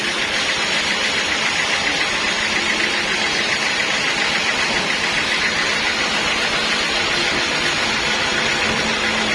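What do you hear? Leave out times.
Band sawmill running steadily without cutting: a constant mechanical hiss and hum from the spinning saw and its drive.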